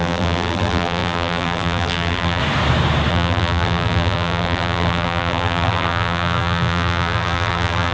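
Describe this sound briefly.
Scania R500's V8 diesel running through straight pipes, a deep rumble as the truck drives by under power. The note steps up and down in pitch several times.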